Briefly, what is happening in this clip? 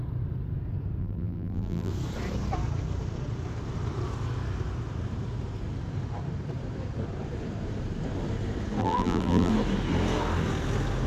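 Motorbike riding in street traffic: a steady low rumble of engine and road noise with wind on the microphone.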